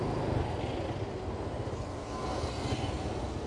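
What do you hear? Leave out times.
Small motorcycle engine of a tricycle (motorcycle with sidecar) running steadily underway, heard from aboard, with steady road noise.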